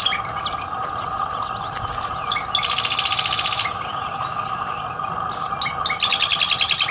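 Marsh wren singing: three songs, each a fast, buzzy, mechanical rattle lasting about a second, at the start, in the middle and near the end, with short scattered chirps between them. A steady high-pitched hum runs underneath.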